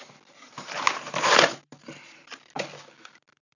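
A cardboard shipping box and a mug's packaging being handled as the mug is lifted out: rustling and scraping, loudest about one and a half seconds in, then a few softer rustles.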